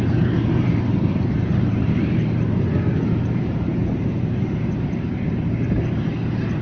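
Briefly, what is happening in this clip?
Diesel locomotive hauling a passenger train, its engine drone and the rumble of the train running steadily and fading gradually as it moves away.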